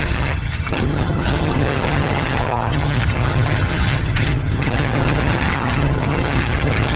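Enduro motorcycle being ridden hard over a rough, rocky trail. The engine runs under heavy wind rumble on the helmet-mounted microphone, with scattered knocks from the bike over rocks. There is a short dip in level just before half a second in.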